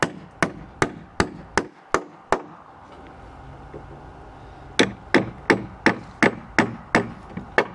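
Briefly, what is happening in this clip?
Wood being struck with a hand tool: first quieter, scattered knocks.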